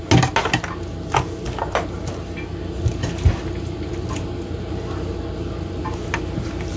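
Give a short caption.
Scattered taps, clicks and soft squishes of a spatula moving pickled onion, carrot and pepper slices around a disposable aluminium foil pan.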